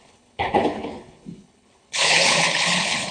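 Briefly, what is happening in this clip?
Cold water pouring and splashing into a plastic fermenter of wort, in several stretches that start and stop abruptly.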